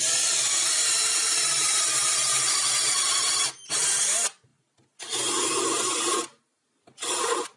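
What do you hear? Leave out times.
Handheld power drill boring a twist bit through plywood.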